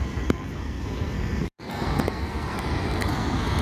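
Wind buffeting the microphone as a steady low rumble, broken by a brief dropout to silence about halfway through.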